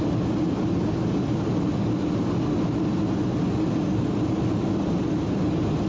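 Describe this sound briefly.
Steady cabin drone of a Boeing 777-200 in flight, heard from a window seat beside the engine: jet engine noise and airflow, a loud, even hum that does not change.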